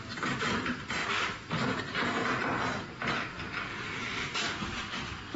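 Wooden workpieces being unclamped from a clamping jig and handled: scattered clicks, light knocks and rubbing, with a sharper knock about four and a half seconds in.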